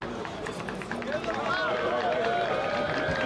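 Several voices calling out across a football pitch, not clearly intelligible, over open-air background noise, after a brief dropout to silence just after the start.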